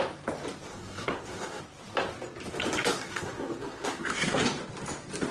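Cardboard figure box and its plastic packaging handled by hand as it is opened: scattered sharp clicks and taps, with denser crinkling in the second half.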